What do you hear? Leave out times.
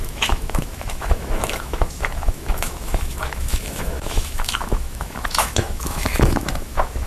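Close-miked eating: biting and chewing mouthfuls of rice with chicken and egg curry, with the wet sounds of a hand mixing rice and gravy. A steady run of small clicks, smacks and crunches.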